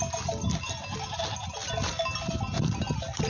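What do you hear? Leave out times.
Bells on a grazing flock of sheep and goats ringing in an irregular jangle, over a low rumble of wind on the microphone.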